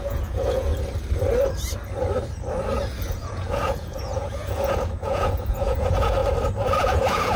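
RC rock crawler's brushed 540 motor and gear drivetrain whining in uneven throttle pulses as it climbs rock, with scattered clicks of the tyres and chassis against the rock. The whine grows louder and wavers in pitch about six and a half seconds in.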